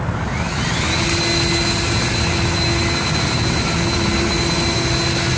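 A leaf blower running, revving up about half a second in and then holding a steady high whine.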